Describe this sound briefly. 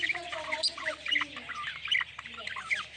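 Exhibition budgerigars chattering: a dense run of rapid chirps and squawks, with lower sliding warble notes at times.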